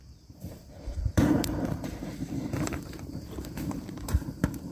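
Kindling fire of dry twigs, pine needles and paper catching in a metal brazier: a sharp crack about one and a half seconds in, then a steady low rush of burning with scattered crackles and pops.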